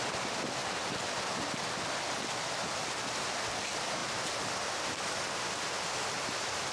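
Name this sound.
creek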